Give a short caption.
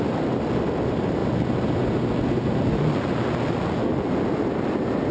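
Steady rushing airflow and electric motor and propeller noise from a Skywalker FPV model plane in flight, picked up by its onboard camera, with a faint steady hum underneath.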